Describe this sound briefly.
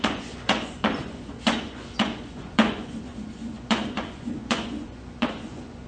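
Chalk writing on a chalkboard: a dozen or so sharp, irregular taps and short scrapes as numbers and letters are chalked in.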